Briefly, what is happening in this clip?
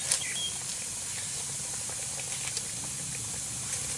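Steady outdoor background hiss with a low hum, broken by a few light clicks and rustles from hands handling leaves and plastic bags.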